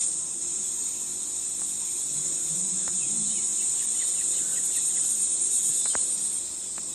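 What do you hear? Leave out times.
Insects singing in the grass.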